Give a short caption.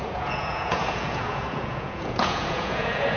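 Badminton rackets striking the shuttlecock in a rally.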